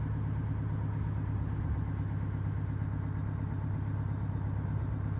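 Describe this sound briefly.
An engine running steadily, a low even drone that holds at one pitch.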